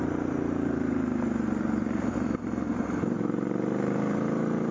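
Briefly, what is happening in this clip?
Triumph Scrambler 1200 XE's 1200 cc parallel-twin engine pulling on the move.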